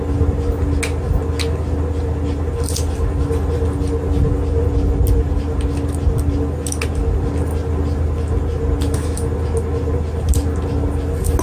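Scattered small clicks and taps of a plastic power bank case and a precision screwdriver being handled during reassembly, over a steady low hum. A louder clatter of clicks comes near the end.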